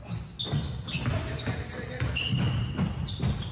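Basketball bouncing repeatedly on a court floor, about twice a second, with sneakers squeaking.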